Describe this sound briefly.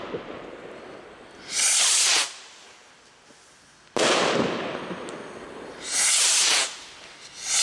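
New Year's Eve firework rockets launched one after another from an automatic rocket stand, each rocket igniting the next.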